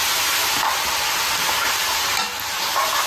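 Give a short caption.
Chicken pieces frying in an aluminium pot, a steady sizzle, with a metal spoon scraping and clicking against the pot now and then as they are stirred.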